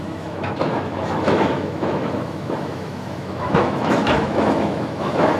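SR235 rotary drilling rig's diesel engine running, with metallic clanks and scraping from its drilling bucket as it is emptied and lowered, and a sharp knock about three and a half seconds in.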